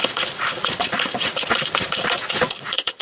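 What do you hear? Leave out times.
Metal potato masher working sweet potato mash in a stainless steel saucepan.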